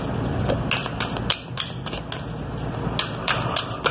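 Tarot deck being shuffled by hand: a run of sharp, irregular card snaps and clicks, a few each second.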